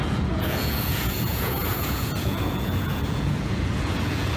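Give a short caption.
Double-stack intermodal freight train passing close by.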